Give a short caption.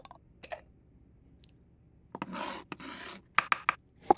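Chef's knife finely chopping pickled gherkins on a wooden cutting board: a few single knocks.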